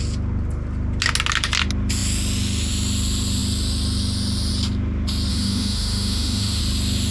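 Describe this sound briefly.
Aerosol spray-paint can (rattle can) hissing in long passes with short breaks between them, spraying paint onto metal door hardware.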